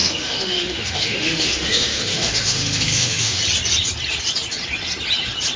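Many caged budgerigars and other small parrots chirping at once, a dense, continuous high chatter.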